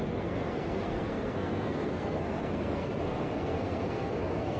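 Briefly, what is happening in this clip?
Mountain creek water rushing, a steady loud wash of noise.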